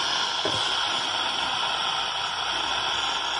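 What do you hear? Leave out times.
Retekess PR15 pocket radio on the AM medium-wave band, hissing with static through its small speaker while being tuned between stations.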